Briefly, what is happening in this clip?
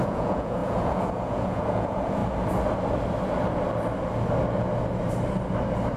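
Vienna U-Bahn metro train running, heard from inside the carriage: a steady loud rumble of wheels on rails with a low hum from the train's motors.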